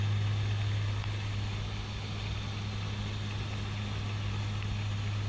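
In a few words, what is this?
turboprop aircraft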